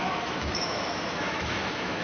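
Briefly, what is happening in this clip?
Basketball bouncing on a wooden indoor court floor, with players' voices echoing in a large hall.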